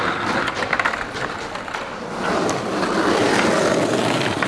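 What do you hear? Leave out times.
Skateboard wheels rolling over rough asphalt, a steady grinding rumble.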